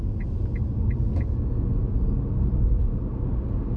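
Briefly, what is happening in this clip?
Car cabin noise while driving.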